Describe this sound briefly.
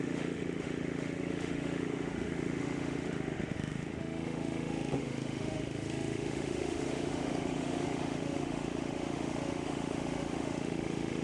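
Ariens Sno-Thro snowblower's 5-horsepower Tecumseh Snow King engine running steadily as the machine works through snow.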